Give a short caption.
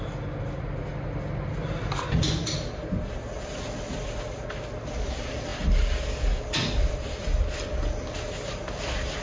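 Gloved hands handling a steel pickaxe head at a bench vise, with soft rubbing and a few light knocks.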